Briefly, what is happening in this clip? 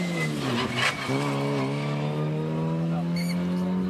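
Opel Adam Cup rally car's four-cylinder engine revving hard, its pitch climbing through each gear and dropping at the shifts and lifts, over several passes cut one after another.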